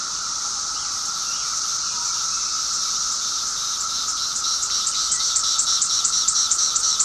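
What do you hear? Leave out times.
Chorus of Brood X periodical cicadas.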